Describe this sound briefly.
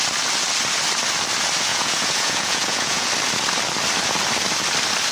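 Heavy rain with runoff water cascading down a stone wall and splashing, a dense steady hiss of water.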